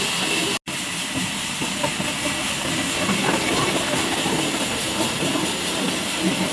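Sawmill machinery running with a steady, hissing mechanical noise. The sound cuts out for an instant about half a second in.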